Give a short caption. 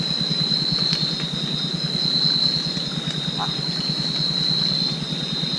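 Nocturnal insect chorus: a steady, unbroken high-pitched trill, with a low, rapid pulsing underneath.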